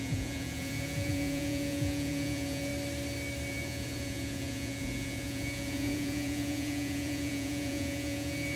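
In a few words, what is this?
grain probe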